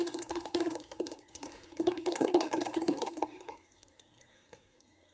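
A thick blended mixture poured in a stream from a blender jug into a steel pot of liquid, splashing and gurgling as it lands. The pouring stops about three and a half seconds in.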